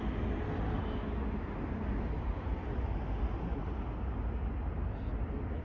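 Steady city street noise with a low rumble of traffic, no single event standing out.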